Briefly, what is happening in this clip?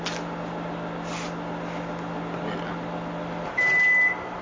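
Over-the-range microwave oven running with a steady hum.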